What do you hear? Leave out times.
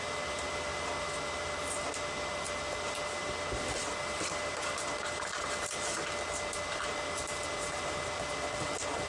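Light rustling, tapping and clicking of paper and cardstock being handled and pressed together on a craft mat while foam dimensionals are attached, over a faint steady high whine.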